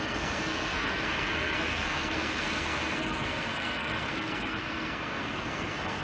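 Boeing 747 jet engines running at taxi power: a steady rushing jet noise with faint whining tones through it.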